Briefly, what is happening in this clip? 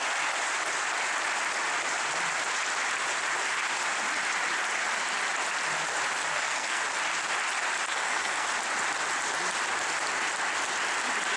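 A large audience applauding, a dense, steady clapping that holds without letup.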